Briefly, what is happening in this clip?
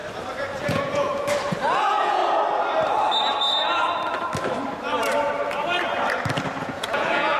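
A football kicked several times on artificial turf.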